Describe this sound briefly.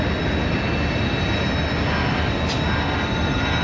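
Potain tower crane's electric drives running, heard from the operator's cab.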